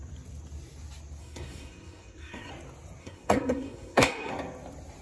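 Sharp metallic knocks and clanks from the sheet-metal casing of an outdoor air-conditioning condensing unit being handled: two close together about halfway through, each ringing briefly, and another near the end.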